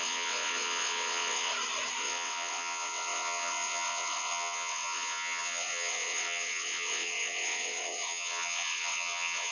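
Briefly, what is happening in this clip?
Homemade helicopter's small engine and rotor running with a loud, steady mechanical rattle, the engine speed rising and falling at times.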